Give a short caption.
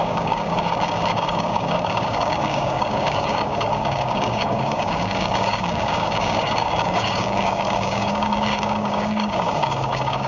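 Opel Astra G rally car's 1.6-litre engine heard from inside the cabin, driven hard through the gears: its note climbs and drops back again and again with the shifts.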